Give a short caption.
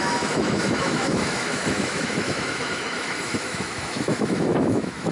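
NJ Transit commuter train cars passing a station platform, their wheels clattering on the rails.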